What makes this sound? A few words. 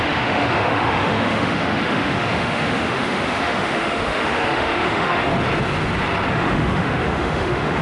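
jet engine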